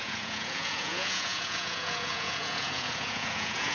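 Snowmobile engines idling, a steady running drone, with faint voices in the background.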